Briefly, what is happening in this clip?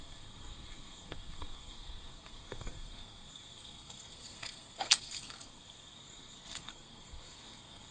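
Crickets chirping steadily.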